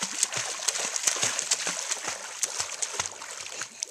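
A small child's feet kicking and splashing at the surface of lake water while swimming: a quick, irregular run of splashes that eases off near the end.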